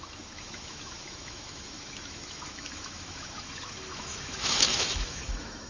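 Water trickling steadily with scattered small drips. A little before five seconds in comes a brief louder rush, and deep low thuds begin near the end.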